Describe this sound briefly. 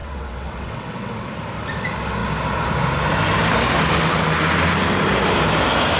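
Cars driving past close by on a road, each a swell and fade of tyre and engine noise.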